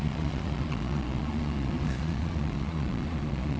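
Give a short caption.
A steady low engine hum over a constant noise, with no clear change.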